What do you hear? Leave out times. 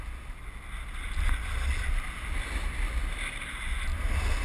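Wind buffeting the microphone in a low rumble over the scraping hiss of a snowboard sliding and carving on packed, groomed snow, swelling and easing as the board turns.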